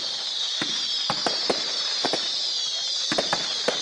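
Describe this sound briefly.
Ground fireworks set piece going off: a dense, continuous run of overlapping falling whistles, with crackling and pops throughout.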